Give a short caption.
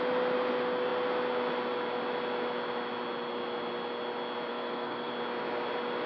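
Radio-controlled model plane's motor and propeller running with a steady whine, heard from a camera on board, with wind rushing over the airframe.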